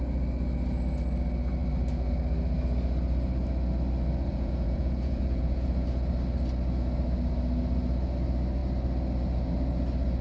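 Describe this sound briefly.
Passenger train heard from inside the coach.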